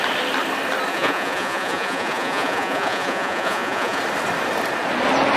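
Steady street noise at a light-rail tram stop, with a tram standing at the platform and a few faint clicks. About five seconds in, it jumps to louder traffic noise with a low engine tone that rises and then holds.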